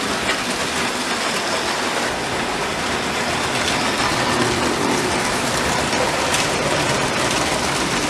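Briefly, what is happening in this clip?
Model train running along the layout's track: a steady rolling rumble of wheels on rails that holds even throughout.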